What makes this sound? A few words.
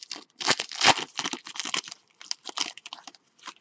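card pack wrapper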